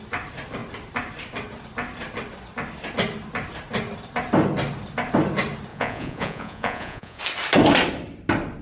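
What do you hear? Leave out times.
Metal knocks, clanks and scrapes of a pry bar working against the pickup's rear leaf spring and its hanger as the old spring is levered loose. The strikes come irregularly.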